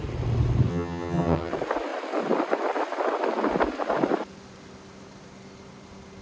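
Strong wind buffeting the microphone in loud, rumbling gusts. About four seconds in it cuts off suddenly to a quieter steady hum.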